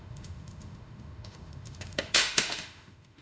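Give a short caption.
Light clicks and scrapes of thin hard plastic as a crystal is pried and peeled out of a clear plastic mold with a screwdriver tip and fingers.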